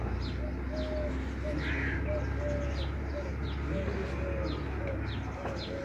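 Birds calling in the background: rapid, repeated high chirps mixed with short, soft cooing notes, and one harsher caw about one and a half seconds in.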